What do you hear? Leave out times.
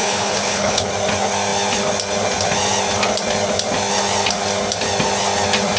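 KitchenAid Artisan stand mixer running steadily, its motor hum carrying a fast, even ticking as the beater turns a soft dough in a glass bowl. This is the butter stage: softened butter is being worked into the dough a few small pieces at a time while the mixer runs.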